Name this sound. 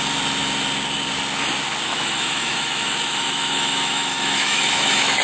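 engine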